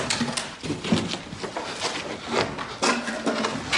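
Irregular rustling and crunching with scattered sharp crackles: footsteps and movement through scattered wooden debris and rubbish.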